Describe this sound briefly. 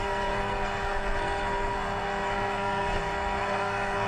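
GippsAero GA8-TC320 Airvan's turbocharged Lycoming six-cylinder piston engine idling steadily on the ground, its propeller turning, as an even hum with several held tones.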